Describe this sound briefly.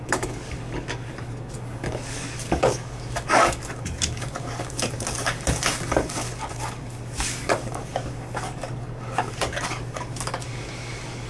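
Hands opening a 2017-18 Cornerstones basketball card box and handling the cards: scattered cardboard taps and clicks.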